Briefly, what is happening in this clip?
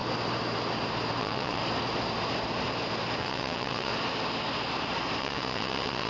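Diesel-hauled passenger train pulling out of a station, heard from a carriage: a steady engine drone and running noise, with a high whine that rises slowly in pitch as the train picks up speed.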